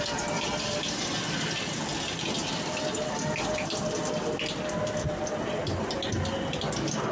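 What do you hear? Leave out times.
Spiral-cut, cornflour-coated potato sticks deep-frying in hot oil in a kadai: a steady sizzle full of small crackles and pops.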